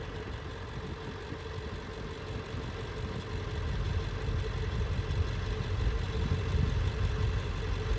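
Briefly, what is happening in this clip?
Vehicle driving along.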